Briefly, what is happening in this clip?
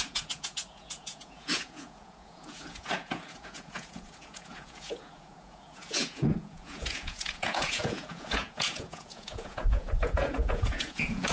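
Irregular clicks, knocks and rustles of tools and parts being handled on a motorcycle's front sprocket.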